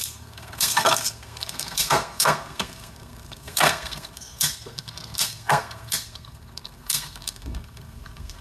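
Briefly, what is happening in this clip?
Beyblade spinning tops clashing in a plastic stadium: sharp, irregular clacks as they strike each other and the walls.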